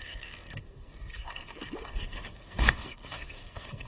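Water sloshing and gear scraping and knocking against a plastic fishing kayak as a landing net is worked in the water beside it, with one sharp knock a little under three seconds in.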